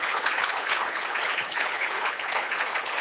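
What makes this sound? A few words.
audience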